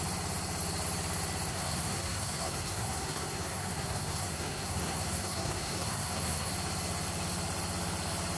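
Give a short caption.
A large belt-driven sawmill band saw runs steadily while a long mahogany slab is fed along its table.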